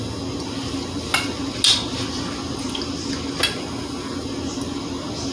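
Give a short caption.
Four short, sharp clicks from a glass and straw as a thick, frozen-fruit protein shake is sipped, over a steady low hum.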